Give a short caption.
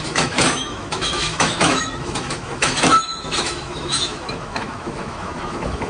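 Workshop hand work.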